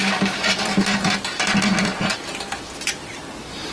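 Acoustic guitar strings and bridge pins being handled at the bridge: a quick run of small clicks and scrapes as the string ends and pins are pulled out, with a string ringing low underneath. The clicks and the tone stop a little over two seconds in, and one last click comes near three seconds.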